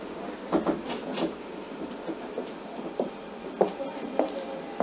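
Inside a Seibu 6000 series commuter train car: a steady background hum with light clicks and knocks at irregular intervals.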